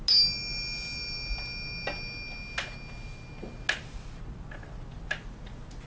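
A piece of tableware struck once, giving a clear ring of several high tones that hangs for about three and a half seconds and then stops with a click. A few faint knocks and clicks follow.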